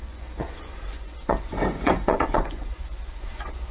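A few knocks and clunks of metal parts and tools being handled at a bench vise holding a brake caliper, most of them in a quick cluster about two seconds in, over a steady low hum.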